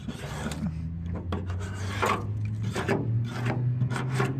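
Razor blade scraping peeling base-coat paint off the body panel of a 1972 Mercury Cougar in irregular short strokes, the paint coming away easily down to the metal. A steady low hum runs underneath.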